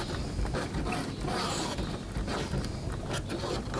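Paintbrush bristles scrubbing white glue across a scenery board, a quiet scratchy rubbing repeated stroke after stroke.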